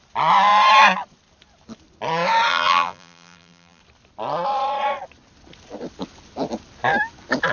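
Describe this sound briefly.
Domestic goose honking.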